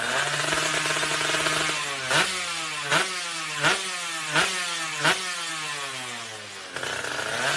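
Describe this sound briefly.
Two-stroke motorcycle engine running through an ABRT20 racing exhaust, revved over and over.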